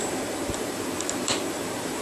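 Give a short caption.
Sharp little clicks and snaps from a plastic hook and rubber bands working over the pegs of a small plastic bracelet loom.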